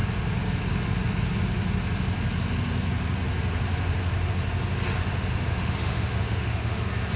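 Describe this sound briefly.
Ferromex diesel-electric locomotives, among them an SD70ACe, passing close by at low speed, their engines giving a heavy, steady rumble.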